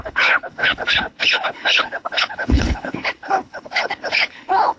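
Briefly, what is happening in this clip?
Chukar partridge calling.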